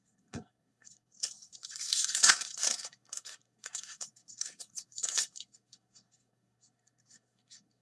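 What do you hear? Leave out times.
Sports card pack wrapper being torn open.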